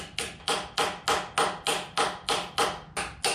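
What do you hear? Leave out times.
Hammer striking a socket held on the outer race of a new pilot bearing, driving the bearing into the Toyota 2JZ crankshaft.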